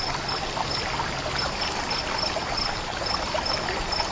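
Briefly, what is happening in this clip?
Night insect chorus.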